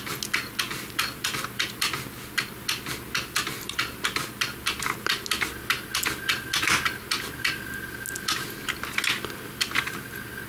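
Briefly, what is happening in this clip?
Plastic clicking from the paper-feed mechanism of an Epson TX650 printer as its pickup roller and gear train are turned to test the paper pickup and separator.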